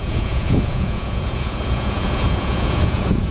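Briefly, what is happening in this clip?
Tail end of a freight train of loaded centerbeam lumber cars rolling past and away: a steady low rumble with irregular thumps.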